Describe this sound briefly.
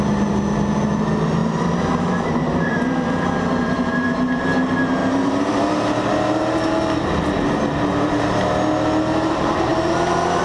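Circle-track race car's engine heard from inside the cockpit, running at modest caution-pace revs with slow rises and falls in pitch.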